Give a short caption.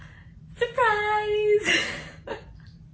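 A woman's breathy sighs and exhalations.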